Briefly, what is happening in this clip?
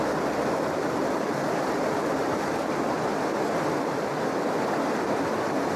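Fast, shallow creek water rushing over a rocky riffle: a loud, steady rush.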